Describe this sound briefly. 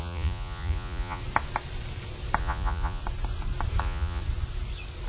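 Wind rumbling on the microphone, with three quick groups of short, sharp clicks.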